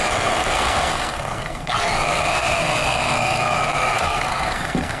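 Electric fillet knife running while slicing a fillet off a large walleye, a steady motor whine with reciprocating blades. It cuts out briefly a little under two seconds in, spins back up, and stops a little after four seconds.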